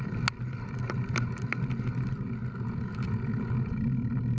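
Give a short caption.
Riding a mountain bike fast along a rough dirt singletrack: a steady loud rumble, with frequent sharp clicks and rattles as the bike and its mounted camera jolt over bumps.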